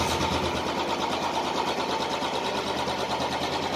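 Royal Enfield Standard 350 BS6 single-cylinder engine idling just after catching on a kick start, with a steady, even beat.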